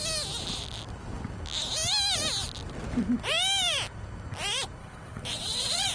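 A newborn two-faced kitten mewing: about five thin, high-pitched cries, each under a second long and rising then falling in pitch, with short pauses between.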